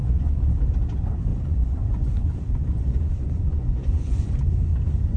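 Steady low rumble of a car driving, road and engine noise.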